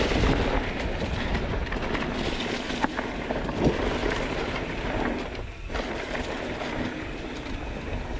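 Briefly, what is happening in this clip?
Ride noise from an electric mountain bike on a dirt trail covered in dry leaves: tyres rolling and crunching through the leaves, with the bike rattling and knocking over bumps.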